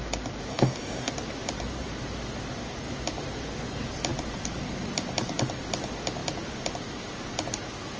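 Canon EOS 650D's small control buttons pressed again and again, scrolling a menu: a run of faint, short clicks, uneven, one to three a second.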